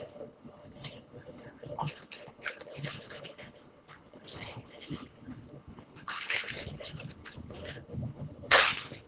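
Irregular rustling and hissing noises from a participant's open microphone on a video call, the loudest burst coming near the end.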